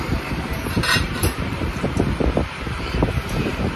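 A fork clicking and scraping faintly on a dinner plate during eating, over a steady low rumble.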